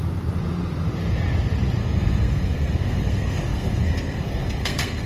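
2009 Orion NG city bus running in slow street traffic: a steady low rumble, with a couple of sharp clicks about four and a half seconds in.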